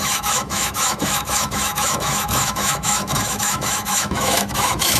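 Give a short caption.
Hacksaw fitted with a carbide-grit rod saw blade sawing through a padlock's steel shackle.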